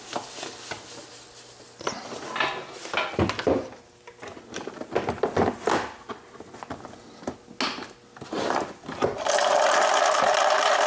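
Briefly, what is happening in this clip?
Brass rifle cases and corn cob tumbling media in a Frankford Arsenal rotary media separator: scattered clinks and knocks as the load settles and the lid and crank go on.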